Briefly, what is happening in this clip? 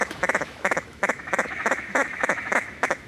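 Mallard-style duck quacking: a couple of separate loud quacks.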